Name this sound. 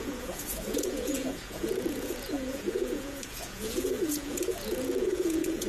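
pigeon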